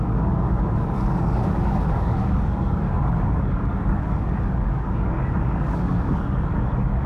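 Steady road and engine noise heard inside the cabin of a car driving at highway speed.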